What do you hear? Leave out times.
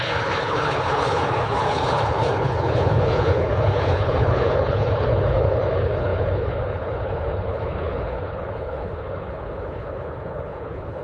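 Airbus A340-300 airliner's four CFM56 turbofan engines at takeoff power as it lifts off and climbs away.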